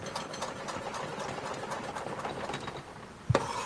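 Chef's knife rapidly chopping Thai basil leaves on a wooden butcher-block cutting board: a quick, even run of light taps of the blade on the wood, stopping about three and a half seconds in.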